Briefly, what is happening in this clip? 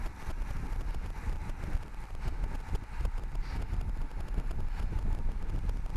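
Wind buffeting the microphone of a camera riding on a road bicycle at speed: a loud, steady low rumble with a constant patter of small rattles from road vibration.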